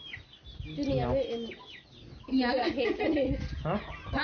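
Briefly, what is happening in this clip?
Chickens clucking close by, mixed with people chatting over a meal.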